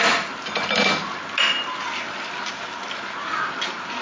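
Drained rice tipped from a plastic strainer into a frying pan of chicken in sauce, with a handful of sharp knocks and clatters in the first two seconds as the strainer is shaken out against the pan, then only a faint background hiss.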